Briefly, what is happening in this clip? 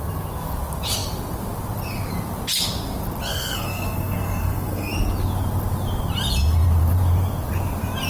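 Short bird chirps and squawking calls at irregular intervals.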